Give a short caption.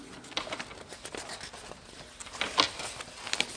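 Loose sheets of printer paper rustling and crackling as they are turned and shuffled by hand, in a scatter of light, irregular rustles.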